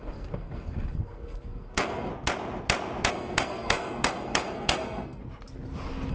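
A rifle fired about ten times in a quick, even string of single shots, roughly three a second, starting about one and a half seconds in. Before the shots there is quieter movement and rustling.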